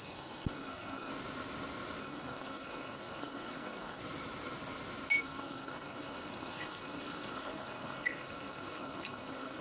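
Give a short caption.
Opened Philips SL Prismatic lamp being powered up.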